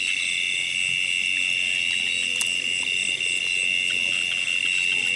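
Night chorus of insects and frogs in rice paddies: a continuous high-pitched trilling drone at an even level, with a few faint clicks.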